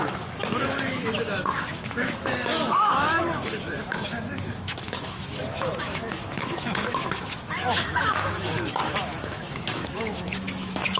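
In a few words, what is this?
pickleball paddle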